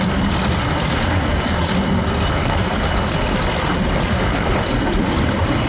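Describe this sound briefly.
Class 31 diesel-electric locomotive's English Electric 12SVT engine running steadily as the train moves, with a steady high whistle over the engine's low rumble and the clatter of the train under way.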